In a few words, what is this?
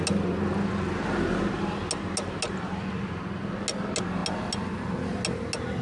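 wrench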